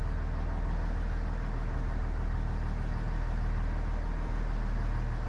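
Fishing boat's engine idling: a steady low hum that holds even throughout.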